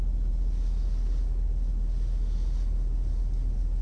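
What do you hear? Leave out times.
Steady low rumble of a 4th-generation Toyota 4Runner's 4.7-litre V8 and drivetrain while driving on a rough trail.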